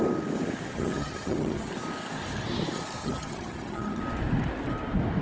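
Backup alarm of a Caterpillar 972M XE wheel loader beeping about once a second on a single steady tone, stopping near the end, over the loader's diesel engine running.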